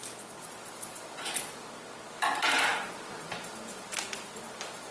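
Grooming scissors snipping through a schnauzer's tail hair in short, separate metallic snips, with one louder, longer burst of noise about two and a half seconds in.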